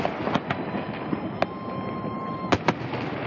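Aerial fireworks show: shells bursting in sharp bangs at irregular intervals, two in quick succession near the end, over a continuous crackling rumble. A thin steady tone sounds for about a second in the middle.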